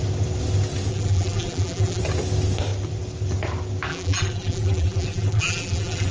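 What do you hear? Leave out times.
Metal spatula scraping and clinking against a wok while diced vegetables and egg fry in oil.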